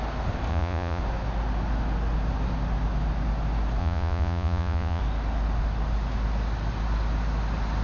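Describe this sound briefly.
Downtown street traffic.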